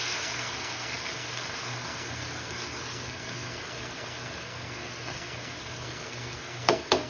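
Rice and potatoes sizzling softly in a non-stick wok as the last of the cooking water dries off, stirred with a steel spatula, over a low pulsing hum. Near the end the spatula knocks quickly on the pan about four times.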